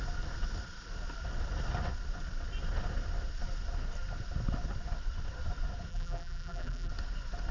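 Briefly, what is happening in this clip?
Wind buffeting the action camera's microphone: an uneven, continuous low rumble, with a faint steady high whine underneath.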